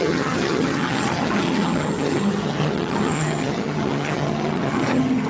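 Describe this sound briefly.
A pack of GT3 race cars passing one after another at racing speed. Each engine note falls in pitch as the car goes by, in a long overlapping stream.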